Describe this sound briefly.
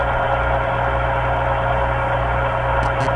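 Metal lathe running while a cutting tool turns an aluminum workpiece.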